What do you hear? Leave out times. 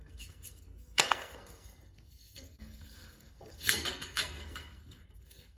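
Hands handling copper pipe, a brass-look copper press fitting and a marker pen.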